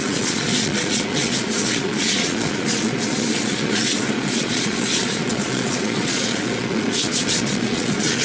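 Hands rubbing palm against palm, working moisturiser into the skin: a run of quick, uneven swishing strokes over a faint steady hum.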